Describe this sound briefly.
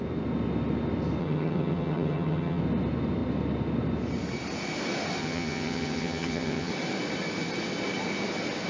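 Steady drone of a jet airliner heard from inside the cabin in flight, with a low steady hum.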